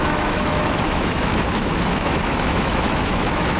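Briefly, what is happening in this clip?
Passenger train running along the track at speed: a steady, loud rush of wheels on rails and air noise, heard close to the open side of the coach.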